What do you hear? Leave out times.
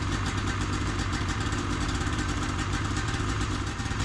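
Ski-Doo snowmobile's Rotax 500 two-stroke twin running steadily, warming up to operating temperature so the thermostat opens and air bleeds out of its freshly filled cooling system.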